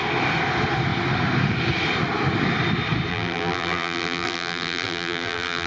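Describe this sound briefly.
Twin turbofan engines of a Japan Airlines Boeing 787 at taxi power.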